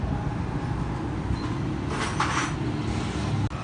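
Steady low rumble of workshop background noise, with a short burst of hiss about one and a half seconds in and an instant where the sound drops out near the end.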